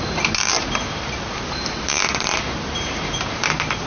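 Plastic zip tie being pulled tight around bundled wires: a short zip about half a second in, then a longer run of fast ratcheting clicks about two seconds in as the strap is drawn through its head.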